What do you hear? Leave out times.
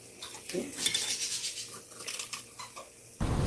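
Metal tongs clinking and scraping against the air fryer basket and a ceramic plate in scattered light clicks as fried tilapia is moved onto the plate.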